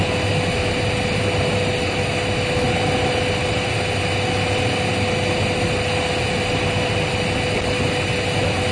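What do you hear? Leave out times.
Vacuum cleaner motor running steadily and loudly: a constant rush of air with a steady hum tone over it.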